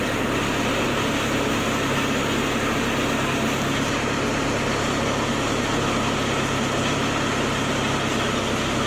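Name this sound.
brick machine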